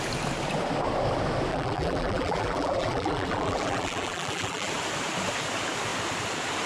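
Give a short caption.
Steady rush of running water: hot-spring water pouring from a pipe into an open-air rock pool. It swells a little.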